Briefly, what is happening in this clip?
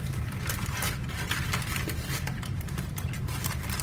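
Pre-creased sheet of brown origami paper crackling and crinkling as it is folded and pinched into shape by hand, in small irregular crackles, over a low steady hum.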